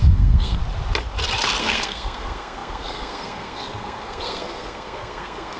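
Leafy greens rustling as a hand pushes them into a bamboo cage, over wind buffeting the microphone. After about two seconds this settles into a steady, softer rushing hiss.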